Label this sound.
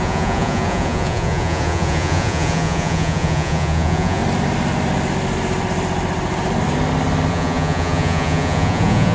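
boat engine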